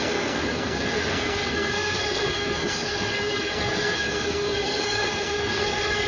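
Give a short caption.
Freight train of open-top coal cars rolling past at close range: a steady rumble of steel wheels on rail with a continuous squealing tone from the wheels and a few sharp clicks.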